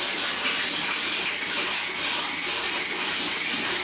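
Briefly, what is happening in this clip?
Aquarium aeration bubbling: a steady stream of air bubbles rising from an air stone and splashing at the water surface of a bare glass tank.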